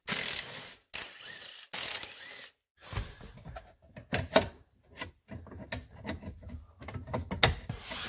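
Socket ratchet clicking in several short runs as 13 mm bolts holding a console bracket are loosened. This is followed by scattered clicks, knocks and light clunks of the loosened parts being handled.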